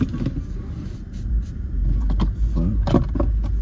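Steady low rumble of a car idling, heard inside the cabin, with a few short knocks from movement and brief mumbled vocal sounds.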